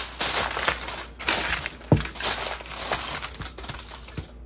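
Aluminium foil crinkling and crackling as it is pressed and crimped down over a glass baking dish. A sharp knock comes a little past one and a half seconds in.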